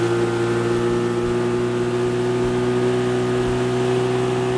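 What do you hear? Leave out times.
Boat motor running under way.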